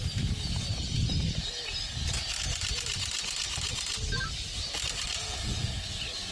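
Camera shutter firing in rapid continuous bursts: a long burst of about two seconds, a short one about a second later, and another starting near the end.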